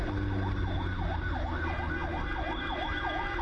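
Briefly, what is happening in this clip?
Fire truck siren wailing in a fast, evenly repeating up-and-down yelp.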